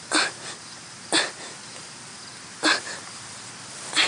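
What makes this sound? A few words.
breathing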